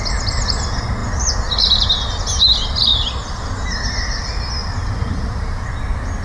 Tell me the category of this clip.
Soundscapes > Nature